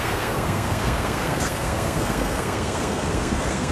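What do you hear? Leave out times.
Muddy flash-flood torrent rushing past in a loud, steady roar of churning water, with wind buffeting the microphone.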